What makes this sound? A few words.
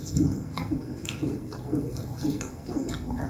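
chewing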